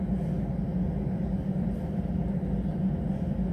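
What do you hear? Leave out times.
A steady low hum and rumble.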